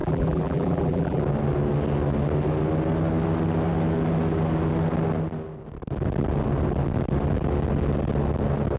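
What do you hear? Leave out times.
Airboat's engine and air propeller running at speed, a loud steady drone whose pitch steps up and down as the throttle changes.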